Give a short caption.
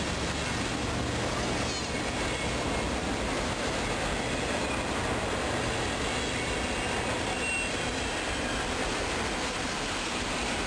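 Freight train cars rolling past close by: a steady rumble of steel wheels on rail with clickety-clack over the rail joints and a few faint wheel squeals.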